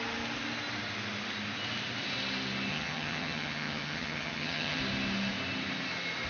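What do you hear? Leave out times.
Steady background noise of a large indoor swimming arena: a low, even hubbub of crowd and hall sound with no single distinct event.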